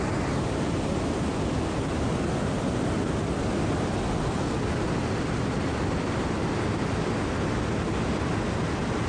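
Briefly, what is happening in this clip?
Whitewater rapids of a Himalayan river rushing steadily, an even sound like white noise.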